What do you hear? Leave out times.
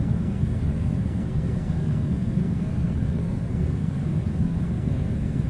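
Steady, unchanging low rumbling noise, like a constant machine or engine drone.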